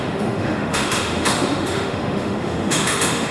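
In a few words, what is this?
flotation screen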